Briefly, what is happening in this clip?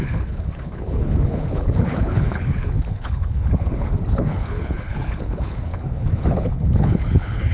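Wind buffeting the microphone of a rowing boat on choppy open sea, over water washing and splashing against the hull.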